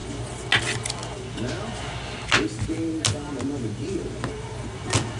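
Trading cards being handled and set down on a table: four sharp clicks, the last two close together near the end, over a low steady hum and a faint voice.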